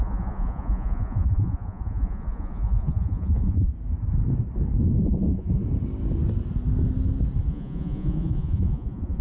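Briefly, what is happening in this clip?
Roadside ambience with a steady low rumble.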